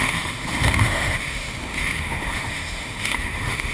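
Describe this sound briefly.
Dragon boat paddles digging into the water and splashing with each stroke as the crew races.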